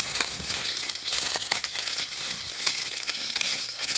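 Hot oil sizzling and crackling steadily with many small pops as batter-coated cá linh (Siamese mud carp) deep-fry.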